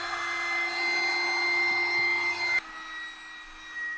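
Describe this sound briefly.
Electric air pump running with a steady whine, pressed to the valve of an inflatable pool to fill its last air chamber.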